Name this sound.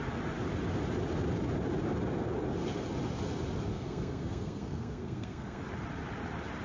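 ocean surf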